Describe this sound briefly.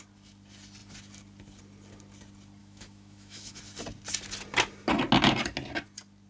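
Scissors snipping and paper crinkling as a butterfly motif is cut out of a sheet of craft paper: irregular snips, rustles and small clicks, some louder than others. A steady low hum runs underneath.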